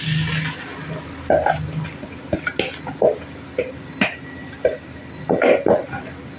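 A wooden spoon and a bowl knocking and scraping against a cooking pot as blended pepper mix is tipped in and stirred through oil and meat. The knocks are irregular, with the sharpest clusters about a second in and between five and six seconds in.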